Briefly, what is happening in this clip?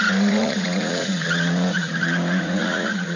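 Car drifting on wet tarmac: its engine revs up and down over and over as the throttle is worked through the slide, with a constant hiss of sliding tyres.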